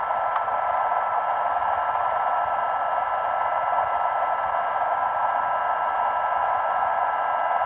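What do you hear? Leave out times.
Radio channel noise.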